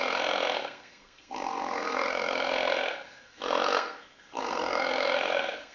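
A deer grunt tube call blown as a buck roar: a series of four long, drawn-out, low grunts, the third one short. It imitates a bigger, dominant buck and is used during the rut to draw in a buck.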